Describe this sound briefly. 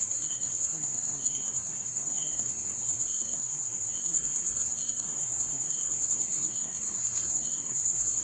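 Crickets trilling steadily and high-pitched throughout.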